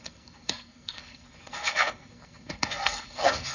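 Paper page of a large hardcover picture book rustling as it is handled and turned by hand, in several short rustles with a sharp tick about half a second in.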